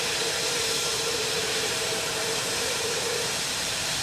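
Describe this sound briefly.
Boeing 777-200ER jet engines running on the ground, a steady rush with a steady whine.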